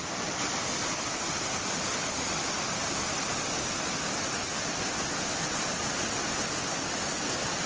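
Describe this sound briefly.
River rapids rushing through a narrow rocky gorge: a loud, steady sound of white water.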